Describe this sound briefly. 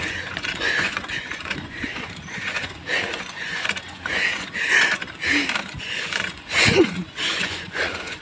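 Mountain bike rattling and clicking as it is ridden uphill over rough concrete and loose gravel, with a few heavier thumps from bumps in the road.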